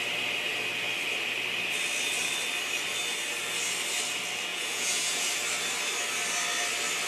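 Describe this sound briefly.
10-inch radial arm saw crosscutting a thick black walnut slab, the blade pulled slowly through the wood.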